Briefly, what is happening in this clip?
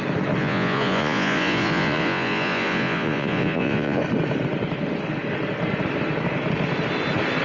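Road traffic heard from a moving vehicle.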